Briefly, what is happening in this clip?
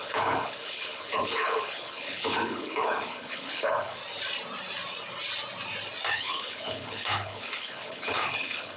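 Egg bhurji sizzling in a frying pan while a spatula stirs it, scraping and knocking irregularly against the pan.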